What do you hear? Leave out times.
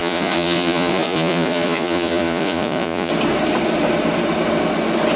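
A wheel loader's engine running steadily.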